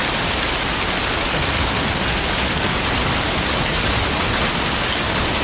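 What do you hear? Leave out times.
Heavy rain pouring steadily.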